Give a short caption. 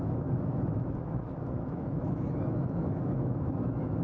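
Steady cabin noise of a Boeing 747SP in flight: a constant jet-engine hum and airflow rush heard from inside the cabin, even in level with no change.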